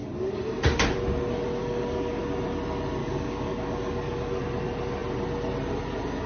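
Bathroom exhaust fan switched on with a click, spinning up over about a second into a steady hum with a held tone, then switched off with a click near the end.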